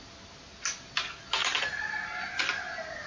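Computer keyboard keys clicking as a line of code is typed and run: about half a dozen separate, unevenly spaced keystrokes, fairly faint.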